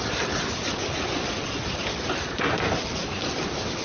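Wax crayon scribbling back and forth on paper on a flip-chart board while colouring in, a soft steady scratchy rubbing, with two sharper taps of the crayon about two and a half seconds in.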